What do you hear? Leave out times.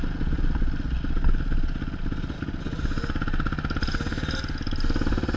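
Sport quad (ATV) engine running along a dirt trail at a fairly steady pitch.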